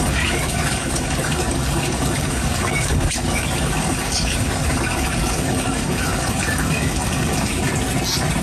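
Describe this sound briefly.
Steady rush of running water.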